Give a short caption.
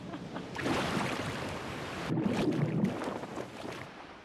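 Ocean surf.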